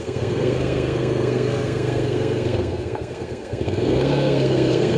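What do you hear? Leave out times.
Motorcycle engine running under way, its pitch rising and falling several times as the throttle opens and closes.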